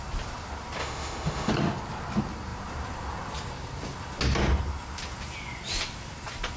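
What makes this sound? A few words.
bottle cap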